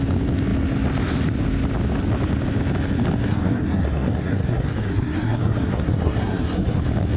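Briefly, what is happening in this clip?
BMW G310 R's single-cylinder engine holding a steady tone at highway cruising speed, under heavy wind noise on the microphone and road noise.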